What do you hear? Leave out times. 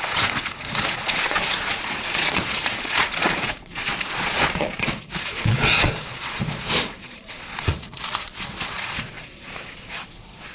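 A plastic courier mailer and its white inner wrapping being cut open and unwrapped by hand.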